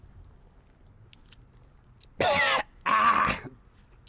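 A man coughing twice in quick succession, two loud, harsh coughs about two and a half seconds in.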